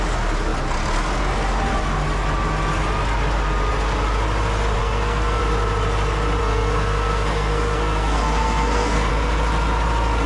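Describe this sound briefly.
Universal U650 tractor's four-cylinder diesel engine running steadily under load while pulling a plough, heard from inside the cab: a loud, constant low rumble with steady whining tones over it.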